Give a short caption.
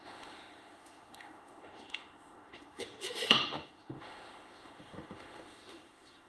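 A sauce-glazed chicken drumstick being torn into.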